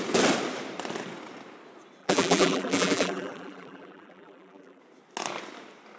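Aerial fireworks shells bursting: a loud bang at the start with two more in the first second, a quick run of about four bangs a little over two seconds in, and a lighter one near the end. Each bang trails off in a long echo that dies away.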